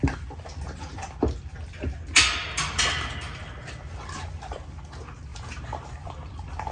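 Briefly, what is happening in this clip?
XL pit bulls chewing raw chicken leg quarters, with scattered small crunches and clicks.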